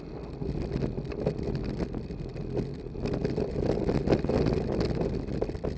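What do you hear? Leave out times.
Bicycle riding over cobblestones, heard through a Contour Roam action camera on an improvised Jessop/Minoura handlebar mount: a continuous rumble with a dense rattle of clicks as the camera and mount shake on the stones.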